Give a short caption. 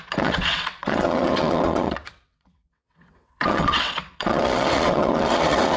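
Craftsman 2.0 two-stroke chainsaw being pull-started.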